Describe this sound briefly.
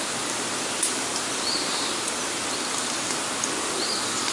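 Small wood campfire crackling faintly, with a few sharp pops over a steady low hiss.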